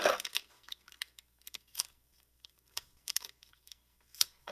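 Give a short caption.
Hands unpacking a boxed figure: the cardboard box is handled and opened, and the clear plastic blister tray and film crinkle, rustle and click as they are pulled apart and peeled.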